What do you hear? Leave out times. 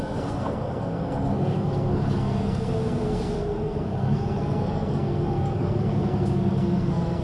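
Mercedes-Benz O 530 G Citaro G articulated bus heard from inside the passenger cabin: its diesel engine and ZF automatic gearbox running under way, the pitch rising and falling several times as the bus accelerates and eases off.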